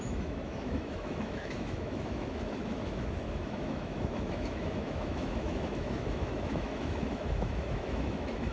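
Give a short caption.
Container wagons of a freight train rolling past on the rails.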